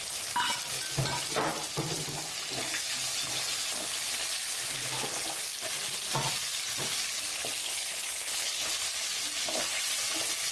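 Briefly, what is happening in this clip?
Shallots, dried red chillies, peanuts and curry leaves frying in a little oil in a metal kadai, sizzling steadily while a spatula stirs them, with short scrapes against the pan now and then: whole spices and aromatics being roasted for a curry masala.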